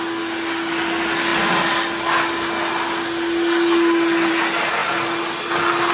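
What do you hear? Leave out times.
Ridgid 16-gallon wet/dry shop vacuum running with a steady motor whine, the rush of air swelling and easing as the floor nozzle is swept over wood shavings and leaves on a concrete floor.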